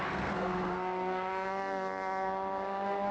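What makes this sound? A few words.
vehicle engine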